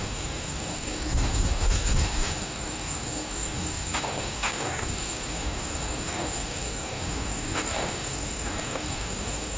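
Sparse foley of soil crunching and scraping under a small clay figure moving through dirt: a cluster of low thuds about one and a half seconds in, then a few faint scrapes, over a steady high hiss.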